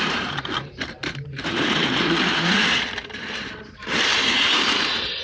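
Plastic push-along Thomas engine and coach pushed by hand along plastic toy track, wheels rolling and scraping in three stretches of a second or two each, with a few light clicks between the first two.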